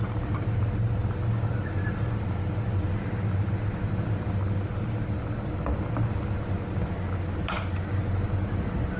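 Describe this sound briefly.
Handling sounds of a metal spoon and a plastic gochujang tub: scattered clicks, taps and short scrapes as the lid is opened and chilli paste is spooned out.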